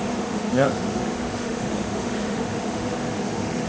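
Blower door fan running steadily with a low hum, depressurizing the house so that outside air is drawn in through leaks in the building envelope.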